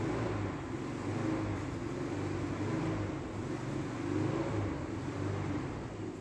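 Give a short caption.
Portable generator engine running.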